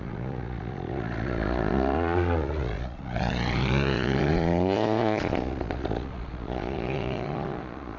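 A tuned Volkswagen-group car accelerating away. The engine note rises, drops at a gear change about three seconds in, and climbs again to its loudest, then cuts off sharply with a few exhaust pops and crackles as the throttle lifts. A lower, steadier engine note follows, and a louder, noisy stretch starts suddenly near the end.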